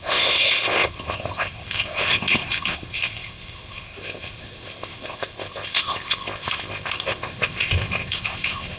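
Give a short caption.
Close-miked eating of Maggi instant noodles: wet chewing and slurping as forkfuls of noodles are drawn into the mouth.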